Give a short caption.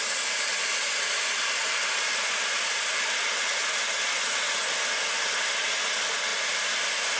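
Dornier 328JET's Pratt & Whitney Canada PW306B turbofans running on the ground: a loud, steady rushing hiss with a high whine.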